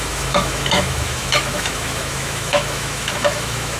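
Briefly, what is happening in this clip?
Long-handled socket wrench working the bolts on the crankcase of an 1115 single-cylinder diesel engine: scattered metallic clicks and clinks of the tool on metal, coming in several irregular bunches.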